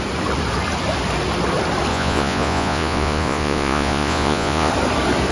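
Clear, shallow creek water rushing steadily over rocks and through a small cascade.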